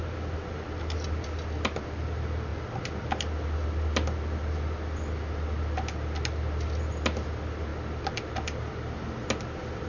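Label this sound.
keypad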